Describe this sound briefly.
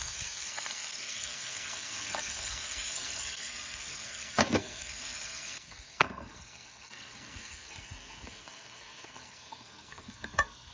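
Thinly sliced beef and green peppers sizzling on an electric griddle, with fries frying in hot oil beside them. There are a few sharp clacks of a utensil against the pan.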